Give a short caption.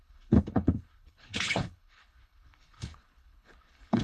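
Snow-covered firewood logs being carried in and set down on wooden boards: a long series of irregular wooden knocks and thunks, some of them loud, mixed with footsteps.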